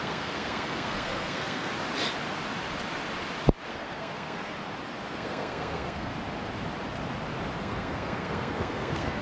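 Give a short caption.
Steady wash of sea surf and wind.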